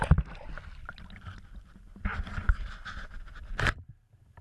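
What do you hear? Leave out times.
Water sloshing and splashing around a fishing kayak, with irregular loud thumps and knocks on and near the hull.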